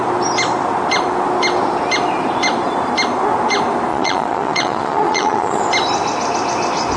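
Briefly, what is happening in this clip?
Birds chirping outdoors.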